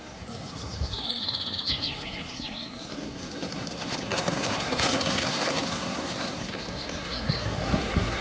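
Outdoor ambience with small birds singing: a fast trill about half a second in and scattered chirps. A patch of crackling clicks comes in the middle, and a faint steady hum near the end.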